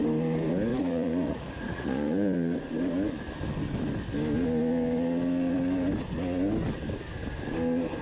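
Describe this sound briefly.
KTM dirt bike engine being ridden hard on a trail, its pitch climbing and dropping over and over with the throttle and gear changes.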